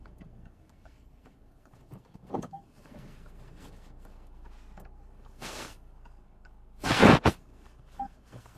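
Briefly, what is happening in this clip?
Car engine idling inside the cabin, a low steady hum.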